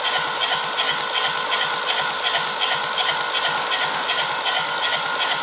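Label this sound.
engine starter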